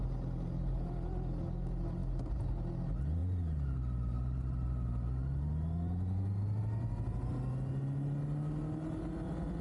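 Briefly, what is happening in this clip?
Honda CBR650R inline-four engine pulling away.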